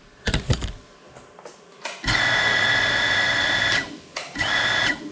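A few knocks as the GEPRC Cinelog 35 FPV drone is handled, then its brushless motors and ducted propellers spin at a steady pitch for under two seconds, stop, and spin up again briefly.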